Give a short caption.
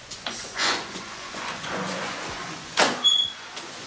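Scattered knocks and handling noises in a small room.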